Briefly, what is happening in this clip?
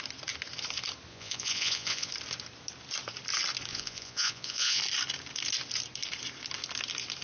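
Paper sandwich wrapper crinkling and rustling as the wrapped sandwich is handled, in bursts of crackle.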